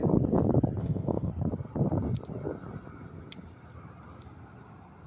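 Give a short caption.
Footsteps and handheld camera handling noise as a person walks across a tiled floor.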